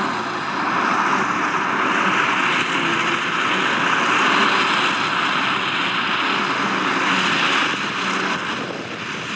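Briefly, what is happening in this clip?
Claas Jaguar 870 forage harvester at work chopping grass silage: a steady machine drone of engine and chopping cylinder with a thin high whine, mixed with the tractor hauling the trailer alongside.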